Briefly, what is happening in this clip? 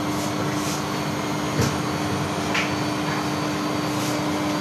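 Beko front-loading washing machine running on its spin cycle: a steady, even whirr with a constant hum. A few light clicks sound over it.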